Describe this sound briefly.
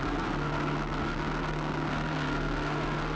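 125 cc motorcycle engine running steadily while riding a dirt track, with wind rush.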